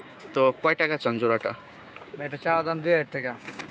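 Domestic pigeons cooing close by in two bouts of about a second each, the second starting about halfway through.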